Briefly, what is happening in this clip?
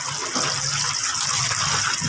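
Ridge gourd curry bubbling in its own released water in a frying pan, stirred with a spatula.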